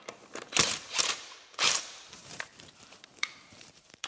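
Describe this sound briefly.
Cordless impact driver run in several short bursts on a UTV wheel's lug nuts as the wheel is taken off. Between bursts there are quieter knocks, clicks and rustles of handling.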